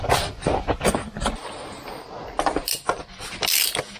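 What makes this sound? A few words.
ratchet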